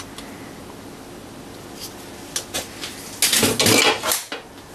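Clattering clicks and knocks of parts being handled and pulled loose inside a Dell 2850 rack server's metal chassis, in a burst lasting about a second, starting about three and a half seconds in. Before it there are only a few faint light clicks.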